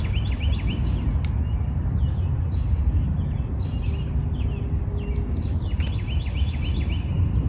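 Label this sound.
bird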